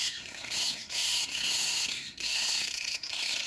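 Monk parakeets (quaker parrots) calling in a flock with harsh, grating screeches. The calls come in several long stretches with brief breaks between them.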